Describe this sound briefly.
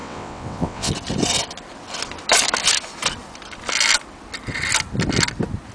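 A brass longcase clock movement being handled, with irregular metallic clinks, knocks and the jangle of its hanging chains.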